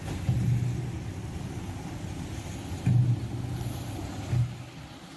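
Engine-driven pump on a sand-dredging boat running with a steady low hum that swells about three times, lifting sand from the riverbed through a pipeline.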